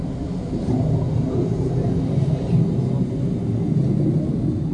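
Steady low rumble of background machinery in an aquarium viewing tunnel, growing slightly louder about half a second in.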